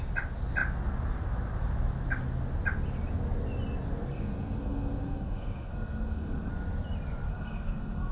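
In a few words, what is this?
robin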